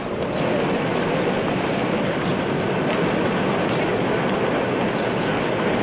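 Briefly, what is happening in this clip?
Steady wash of city street traffic noise from a jam of cars, with no distinct single event standing out.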